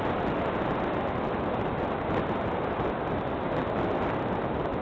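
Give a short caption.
Steady rush of airflow over the microphone of an onboard camera on a gliding radio-controlled Fox model glider. It is an even noise with no motor tone in it.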